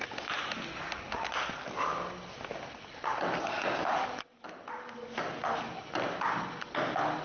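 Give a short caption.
Table tennis ball being hit back and forth in a rally.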